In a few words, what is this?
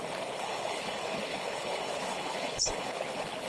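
seedeater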